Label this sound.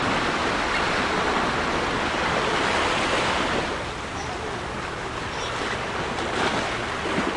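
sea waves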